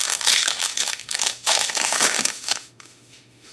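A foil Upper Deck Artifacts hockey-card pack being torn open and its wrapper crinkled. It makes a dense crackle for about three seconds, then stops.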